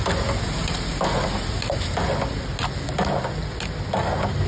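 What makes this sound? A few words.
ladle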